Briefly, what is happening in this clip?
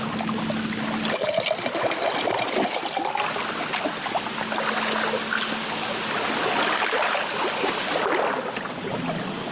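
Small waves lapping on a pebbly lakeshore, with the clinks and scrapes of camp gear being handled.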